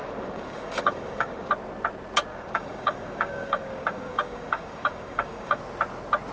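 Scania truck's turn-signal indicator ticking in the cab, an even tick about three times a second that starts about half a second in, over the low running noise of the truck.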